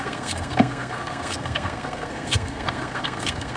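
Hand reamer being turned in the muzzle of a Tokyo Marui MP5 airsoft inner barrel, cutting a crown: faint, irregular scrapes and clicks of the cutter on the metal, about one or two a second, with a low knock about a second in.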